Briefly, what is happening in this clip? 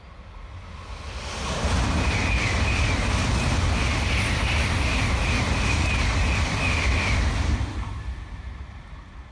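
A Shinkansen bullet train passing at speed.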